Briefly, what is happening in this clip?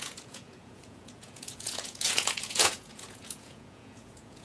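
Foil wrappers of Optic basketball hobby packs being torn open and crinkled by hand. The sound comes in separate bursts of tearing and crackling with quieter gaps between.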